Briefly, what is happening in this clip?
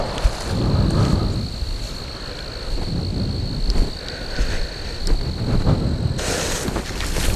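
Footsteps shuffling through dry leaf litter on a forest floor.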